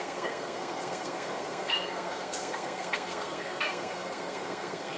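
Steady running noise of an idling locomotive, with a few sharp metal clinks as a worker handles the coupler bar and chain between the locomotive and a tender.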